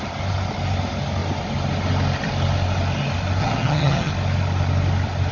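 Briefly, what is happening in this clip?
Tractor diesel engine running steadily under load as it hauls a trolley full of soil, a low, even hum.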